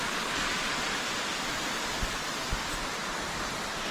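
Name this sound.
waterfall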